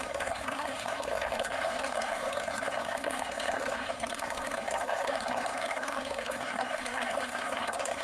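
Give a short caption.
Water trickling and splashing steadily from the pump spout of a Kelkay 45030 'Playtime' garden water feature, falling into a bucket and down its stone-effect tiers.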